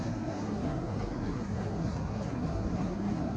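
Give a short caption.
Large stationary flywheel engine and the sawmill machinery it drives, running steadily with a loud, even mechanical din.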